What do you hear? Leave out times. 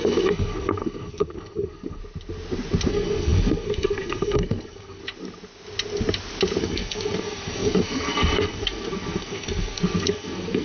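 Muffled water sloshing and bubbling heard through an underwater camera housing, with frequent irregular knocks and clicks as the housing moves in the water. The sound cuts out suddenly for a moment a few times.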